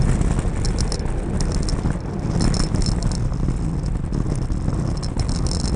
Nelson St, Vancouver, BC, Canada - USA Luggage Bag Drag #13 (Night)
Recorded as part of the 'Put The Needle On The Record' project by Laurence Colbert in 2019.
Metro Vancouver Regional District, British Columbia, Canada, 4 October 2019